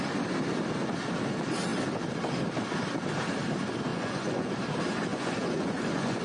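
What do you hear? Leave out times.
Jaffar Express passenger train running at speed, heard from an open coach window: a steady rumble of wheels on the rails with the clickety-clack of the track.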